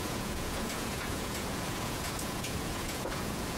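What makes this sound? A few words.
clay sculpting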